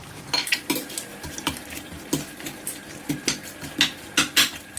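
A spatula stirring and tossing raw lamb chunks with sliced onion and herbs in a bowl: irregular clicks and knocks of the spatula against the bowl over the rustle of the mixture.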